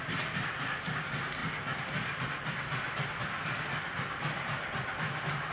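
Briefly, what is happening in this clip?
South African NGG16 Beyer-Garratt articulated steam locomotive struggling up a steep 1 in 30 grade on wet rails, its exhaust beating rapidly and steadily.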